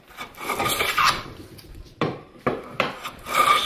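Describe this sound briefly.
Hand plane taking shavings off the edge of a 2x4 while flattening the twisted board.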